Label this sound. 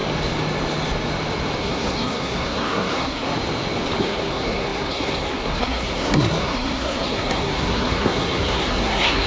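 ambience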